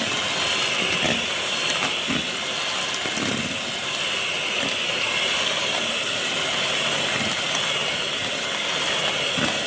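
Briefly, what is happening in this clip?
Electric hand mixer running steadily, its twin wire beaters whipping eggs and powdered sugar into cake batter in a plastic bowl.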